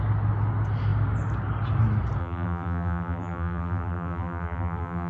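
Steady background noise with a low hum that fades out a little before halfway through.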